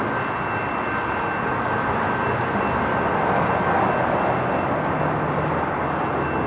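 Steady roar of freeway traffic, joined from about halfway by a low engine drone that slowly grows: the diesel locomotive of an approaching Amtrak train.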